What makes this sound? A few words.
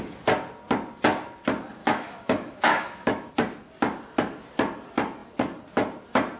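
mallet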